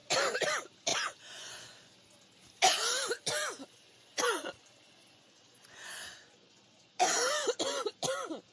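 A person coughing in repeated bouts of short, harsh coughs, with the longest runs about two and a half seconds in and near the end and quieter breaths between them. It is a reaction to breathing in smoke and fumes that fill the room.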